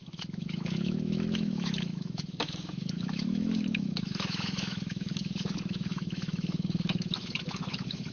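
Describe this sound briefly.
Wet mud and shallow water sloshing and trickling as hands dig through a muddy pool, with many small splashy clicks.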